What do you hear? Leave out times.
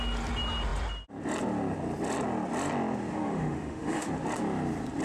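Tuned Mercedes CLS63 AMG's twin-turbo V8 revved again and again through its quad exhausts.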